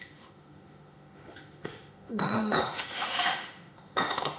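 Hard clinks against a drinking glass: a cluster of clinks with a brief ringing tone about two and a half seconds in, then one more clink near the end.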